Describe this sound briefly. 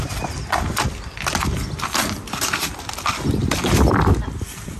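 A horse's hooves stepping on gravel, irregular hoof falls as it walks up to a trailer ramp, over a low rumble.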